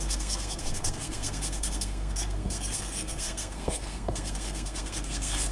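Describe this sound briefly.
Felt-tip marker writing on a sheet of paper: faint, irregular strokes of scratching.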